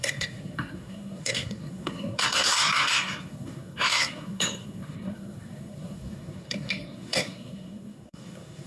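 Metal teaspoon clinking and scraping against a glass jar and a cut-glass dessert bowl as jam is spooned out: scattered sharp clinks, with a longer, louder scrape about two and a half seconds in.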